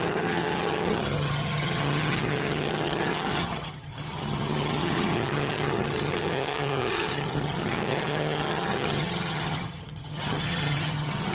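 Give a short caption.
Engines of several demolition derby cars revving up and down again and again over a steady low engine drone.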